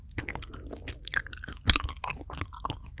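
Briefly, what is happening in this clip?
Close-up mouth sounds of soft, fudgy planet chocolate being chewed and rolled around the mouth right at the microphone.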